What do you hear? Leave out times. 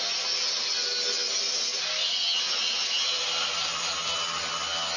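Electric angle grinder grinding rust off the steel frame of a 1952 Greyhound PD-4103 bus tailgate: a steady rasp of the disc on metal over the motor's whine.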